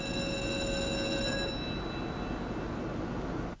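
Ship's electric alarm bell ringing, its metallic tones dying away one after another over about three seconds, over a steady machinery rumble that cuts off just before the end.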